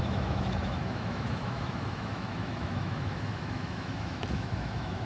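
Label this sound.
car engine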